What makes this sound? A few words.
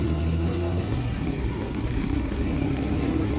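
motorcycle engine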